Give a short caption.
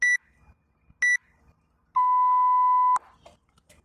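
Workout interval timer's countdown.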